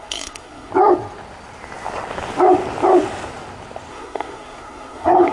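A dog barking: one bark about a second in, a quick pair in the middle, and one more near the end.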